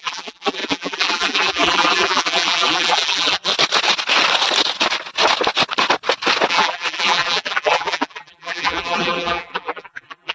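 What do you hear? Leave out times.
Packaging being torn open and handled.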